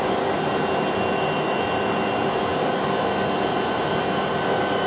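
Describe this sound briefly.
Steady hiss and hum of the space shuttle Columbia's cabin ventilation fans and equipment, with several faint steady whining tones over it and no change.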